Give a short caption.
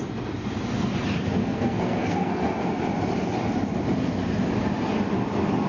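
Meitetsu electric commuter train running through the station at speed without stopping: wheels rumbling and clattering over the rails.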